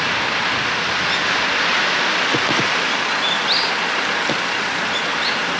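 Steady rushing noise of a gas-turbine jetfoil running slowly hull-borne through the harbour, with a few light knocks about two and a half seconds in.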